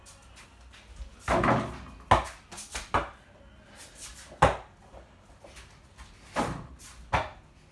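A scattered series of thumps and knocks, the sharpest about four and a half seconds in. The sounds come from a small ball being bounced and shot at a mini basketball hoop mounted on a door, and from a person moving about on the floor.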